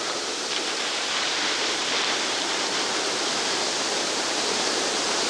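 Steady hiss of wind through dry grass and bare brush, even throughout, with no distinct events.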